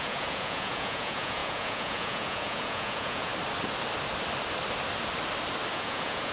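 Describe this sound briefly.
A large waterfall's torrent rushing, a steady dense hiss of falling water.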